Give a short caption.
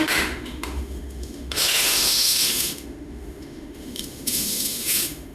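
Short bursts of rustling and pouring, with scattered clicks, as small beads, glitter and plastic trinkets are handled and added to a clear plastic tub.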